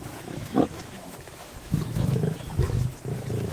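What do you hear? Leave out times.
Lions growling over a buffalo kill.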